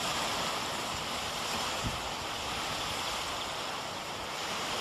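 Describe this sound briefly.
Small waves washing onto a shell-strewn shore in slow, repeating swells, with wind noise on the microphone.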